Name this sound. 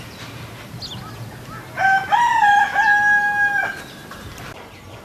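rooster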